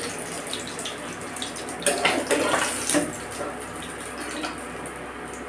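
Fish frying in hot oil in a pan, a steady sizzling hiss, with a metal spatula clattering and scraping against the pan for about a second, two seconds in, as the fried pieces are lifted out.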